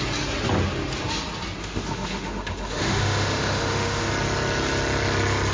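Automatic sewing machine running with a steady mechanical hum, which settles into a steadier, louder running sound about three seconds in. A single knock comes just after one second.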